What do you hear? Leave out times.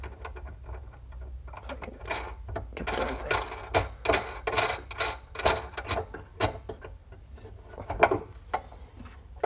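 Wing nuts being turned by hand onto threaded bolts to clamp a metal mounting bracket: runs of quick small metallic clicks and rattles with pauses between.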